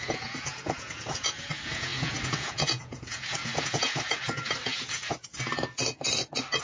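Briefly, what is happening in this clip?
Spoon stirring dry flour in a bowl.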